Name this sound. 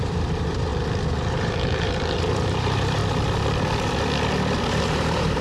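propeller airplane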